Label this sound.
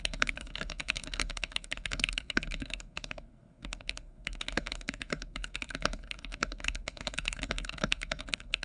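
mechanical keyboard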